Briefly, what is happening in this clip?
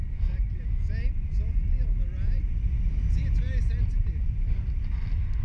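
Wind rushing over the camera microphone in flight under a tandem paraglider: a loud, steady low rumble of buffeting air. Muffled voices sound faintly under it.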